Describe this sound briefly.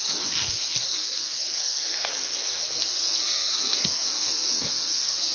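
Steady, high-pitched chorus of insects, with a few brief rustles of maize leaves brushing close by.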